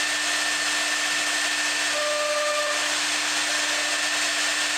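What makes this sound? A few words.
router spindle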